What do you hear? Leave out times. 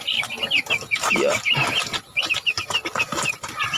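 A brooder full of young broiler chicks peeping: many short, high cheeps throughout.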